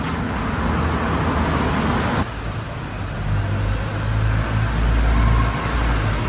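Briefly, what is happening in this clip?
Toyota Crown Royal (S180 "Zero Crown") 3.0-litre V6 with an aftermarket Three Cats muffler, rolling slowly past in a concrete parking garage.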